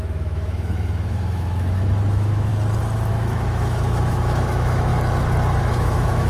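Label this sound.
tractor engine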